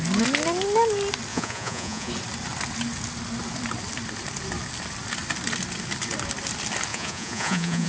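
Beef burger patties sizzling on a gas grill: a steady crackling hiss with small pops. A person's voice rises briefly about half a second in, and a short hum comes near the end.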